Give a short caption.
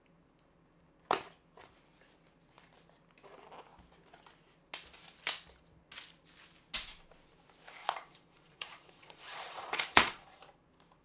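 Cardboard product box being handled and opened by hand: scattered taps, scrapes and short rustles of card and packaging.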